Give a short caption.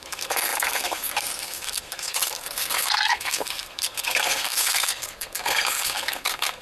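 Backing liner being peeled off adhesive anti-slip traction tape and the tape laid onto steel checker plate: irregular crackling and crinkling in bursts.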